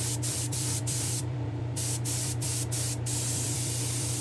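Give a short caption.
Paint spraying in many short hissing bursts as a small diecast van body is coated white, over a steady low hum.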